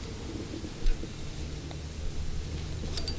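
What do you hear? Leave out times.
Spinning reel being cranked to reel in a cast lure.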